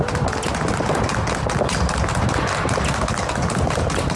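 Hooves of two trotting harness horses clip-clopping rapidly on tarmac as they pull sulkies at racing speed, over a steady low rumble from the following vehicle.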